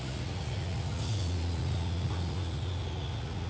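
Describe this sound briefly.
A motor-driven machine running steadily: a low hum under a loud airy hiss.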